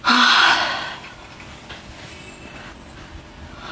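A woman's single loud, breathy exasperated sigh, starting about a quarter second in and fading within a second.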